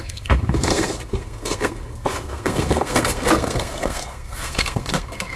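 Cardboard box being opened and the plastic-packed fishing lures inside handled: scattered light rustles, clicks and taps, with one sharper knock near the end.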